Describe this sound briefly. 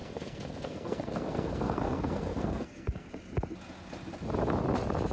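Covered hopper car rolling slowly on the track.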